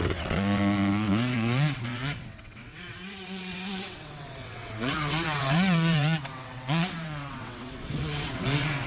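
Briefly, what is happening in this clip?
Youth dirt bike engines revving up and down as riders work along a tight wooded trail.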